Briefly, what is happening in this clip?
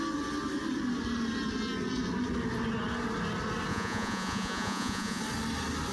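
Several Legends race cars' motorcycle-derived four-cylinder engines running hard together as a pack circles the oval, a steady, wavering multi-engine drone.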